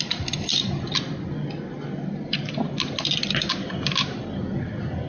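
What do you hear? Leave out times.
Light, scattered clicks and taps of a small die-cast metal model car being turned over in the fingers, in a few short clusters with quiet between them.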